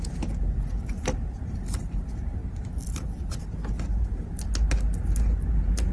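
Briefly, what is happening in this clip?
Hand-handling noise as sticky tape is pressed over a battery pack inside an opened calculator case: scattered small clicks and taps of fingers on plastic and circuit board.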